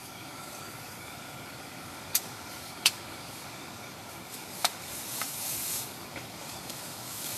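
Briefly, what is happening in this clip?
Handling sounds inside a tent: fabric rustling as socks and clothes are pulled on, with scattered sharp clicks and taps.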